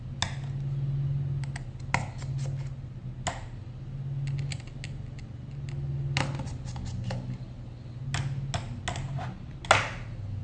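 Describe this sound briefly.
Scattered small clicks, taps and scrapes of a precision screwdriver and metal parts as tiny screws and a metal bracket are worked loose inside an opened iPhone 5.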